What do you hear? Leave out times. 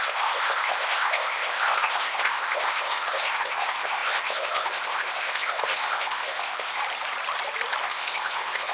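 Shallow stream running over stones and pebbles, a steady trickling rush of water without pause.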